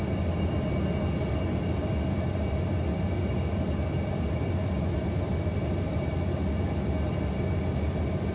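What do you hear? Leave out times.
Steady roar of engines and rushing air heard inside a passenger aircraft's cabin as it comes in to land, with faint steady whines above the rumble.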